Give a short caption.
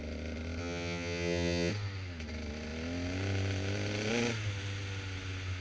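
Dirt bike engine running under way, the revs climbing and dropping several times as it accelerates and backs off.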